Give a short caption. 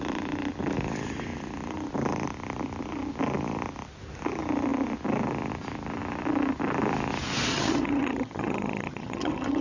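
Tabby kitten purring softly, the purr swelling and easing in a steady cycle with each breath.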